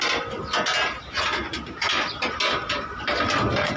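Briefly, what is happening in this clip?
Irregular metallic clicks and knocks as a sheet-metal headlamp panel is handled and fitted against a truck's front frame.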